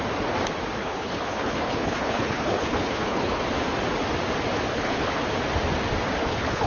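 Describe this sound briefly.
Steady rush of flowing river water.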